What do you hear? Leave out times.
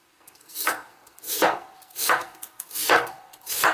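Chef's knife slicing an onion thinly on a cutting board.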